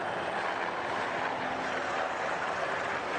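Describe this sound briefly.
Two Austrian Armed Forces S-70 Black Hawk helicopters passing low overhead: a loud, steady rotor and turbine noise.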